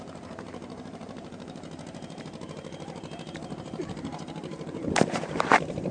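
An engine running steadily at low speed, a low pulsing hum. About five seconds in, a few sharp knocks of the phone being handled.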